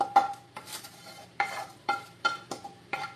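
A wooden spatula scraping and tapping a metal frying pan tipped over a stainless steel pot as the sautéed shrimp paste and pork are emptied out: a quick, irregular series of about a dozen taps, each ringing briefly.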